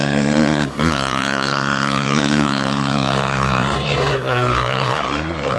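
Dirt bike engine revving hard and held high at a nearly steady pitch, with a brief drop and recovery about a second in, then wavering revs after about four seconds as it climbs a steep hill.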